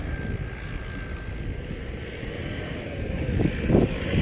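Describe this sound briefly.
Wind buffeting the microphone over a steady low rumble of distant vehicle engines.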